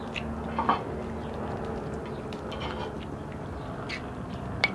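Metal spoon tapping and scraping against a stone molcajete as diced cooked nopales are scooped in and stirred into salsa: faint, scattered clicks, the sharpest a little after four and a half seconds in.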